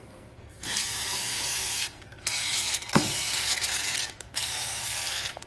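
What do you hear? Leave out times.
Aerosol can of lubricant spraying through its straw in four long hissing bursts.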